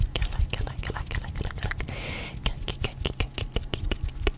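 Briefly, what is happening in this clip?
Fast ASMR mouth sounds right at the microphone.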